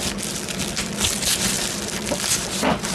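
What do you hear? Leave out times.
Bubble wrap and plastic packaging crinkling and rustling as it is unwound by hand, with many small crackles throughout.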